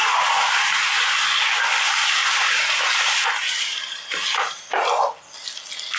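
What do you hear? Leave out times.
Chicken pieces in a thick green marinade sizzling in hot oil in a pan, stirred with a wooden spatula, with scraping clicks.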